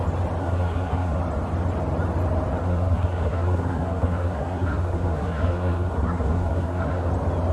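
Steady low outdoor rumble, with faint short bird calls repeating every second or so.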